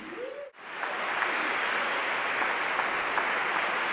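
Audience applauding steadily, the clapping starting abruptly about a second in after a short rising tone.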